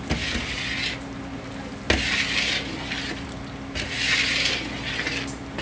Twenty cents winter melon tea 兩角銀冬瓜茶 - Stirring an cooking
Shop owner stirring and cooking the winter melon. 老闆攪拌熬煮冬瓜